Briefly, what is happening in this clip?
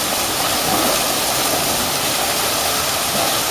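Steady rushing of water from an artificial waterfall pouring down a rock face into a pool.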